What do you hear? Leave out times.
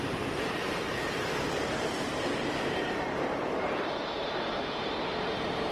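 Airbus A320 jet engines (IAE V2500) running as the airliner lands and rolls out on the runway.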